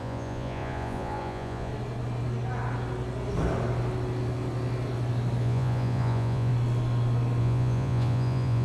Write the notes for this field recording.
Descripción, Sonido tónico: Lobby bloque 11, Señal sonora: Maquinas dispensadoras, Grabado por Santiago Londoño Y Felipe San Martín